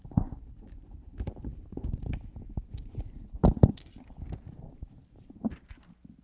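Handling noise from a handheld microphone: irregular rubbing and knocking as it is moved about at the podium, with two sharp knocks close together about four seconds in.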